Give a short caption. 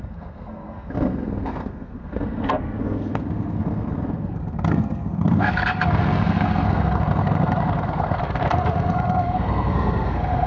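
Motorcycle engines running as a group of motorcycles pulls away, the closest a Honda Shadow V-twin cruiser.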